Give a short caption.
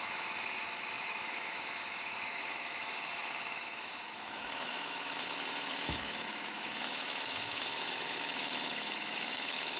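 A few sharp clicks and taps as two eggs are added to a glass bowl.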